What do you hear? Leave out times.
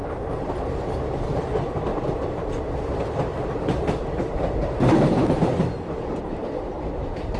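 Passenger train running on the rails: a steady rumble with the wheels clicking over rail joints.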